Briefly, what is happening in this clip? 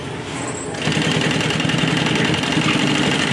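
Industrial sewing machine stitching nylon webbing onto heavy bag fabric, the needle chattering in short runs that start and stop as the strap is guided and turned.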